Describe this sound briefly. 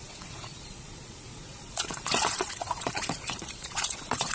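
A hand sloshing and splashing muddy water in a plastic basin while washing a plastic toy car.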